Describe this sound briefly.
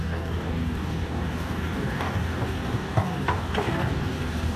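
Caterpillar hydraulic excavator's diesel engine running steadily while the machine works its boom and arm, with a few short metallic knocks.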